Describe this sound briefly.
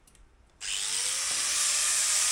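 Power tool grinding metal, likely cutting the sheet for the carrier.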